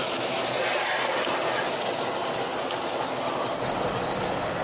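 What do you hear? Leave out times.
Ground pork and chicken broth sizzling and simmering in a stainless steel saucepan, stirred with a wooden spoon.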